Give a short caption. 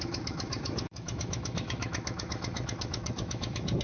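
Fishing boat's engine running steadily with a fast, even knocking beat, as the boat trolls.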